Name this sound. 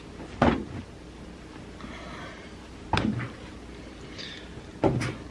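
knocks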